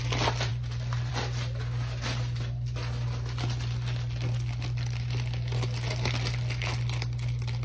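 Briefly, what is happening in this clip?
Plastic packaging crinkling and rustling in irregular bursts as bags of diamond painting drills are handled.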